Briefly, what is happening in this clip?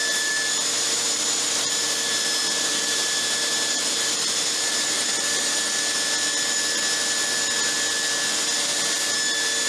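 Biesse Rover 15 CNC machining center running.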